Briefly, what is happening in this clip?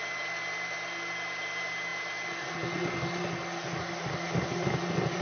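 Stick blender running in a jug of green goat-milk soap batter.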